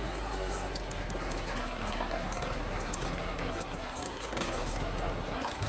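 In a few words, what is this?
engine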